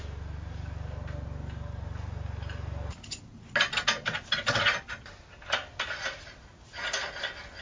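A steady low hum with fast, even clicking for about three seconds that cuts off suddenly, then bursts of sharp metallic clicks and rattles from the bike rack's ratcheting hardware and lock being worked by hand.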